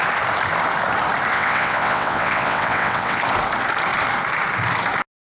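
Members of parliament applauding in the plenary chamber, with steady clapping that cuts off suddenly about five seconds in.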